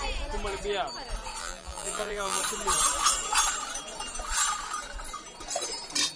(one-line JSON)
{"title": "Marco Lampis- Mamoiada: after the Parade: voices and bells", "latitude": "40.22", "longitude": "9.28", "altitude": "642", "timezone": "GMT+1"}